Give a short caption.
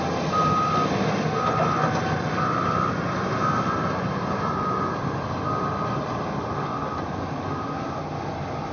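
Heavy diesel earthmoving machinery running steadily.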